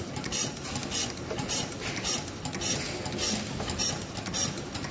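Antique stationary gas engine running, its igniter trip and valve gear clicking in a steady rhythm of about three clicks a second over a low mechanical rumble.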